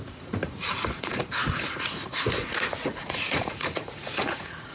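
Paper pages of a large picture book rustling and crackling as a page is turned, an irregular run of crisp crinkles that is loudest near the middle.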